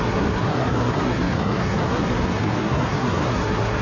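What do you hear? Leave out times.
Steady rushing noise of wind blowing across the microphone, strongest in the low range, with no distinct events.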